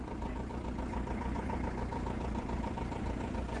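Engine of an old open 4x4 truck idling steadily, with an even, regular beat.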